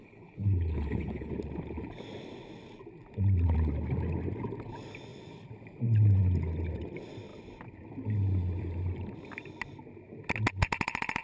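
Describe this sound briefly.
Stanley BR-37 hydraulic breaker hammering rock underwater.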